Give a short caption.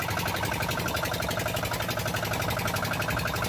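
Small gasoline engine driving a hookah-diving air compressor, running steadily at constant speed with a rapid, even chatter that feeds air down the hose to a diver.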